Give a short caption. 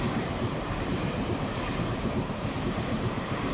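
A Taiwan Railway Tze-Chiang express, an E1000 push-pull set, passes through a station at speed.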